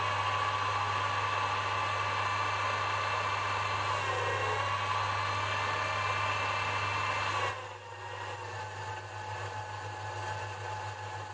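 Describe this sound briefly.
Sherline micro lathe running at maximum speed, turning aluminium with a homemade carbide insert: a steady motor whine over a constant hum.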